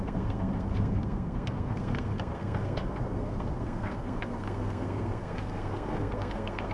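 Rain falling during a thunderstorm, heard from behind a window, with scattered drops ticking sharply against the glass over a steady low hum.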